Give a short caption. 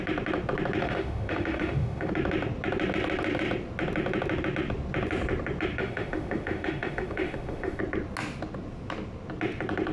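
Spacebar of a foam-modded TM680 mechanical keyboard with Gateron Phantom Yellow switches and lubed stock stabilizers, pressed rapidly over and over with a creamy sound.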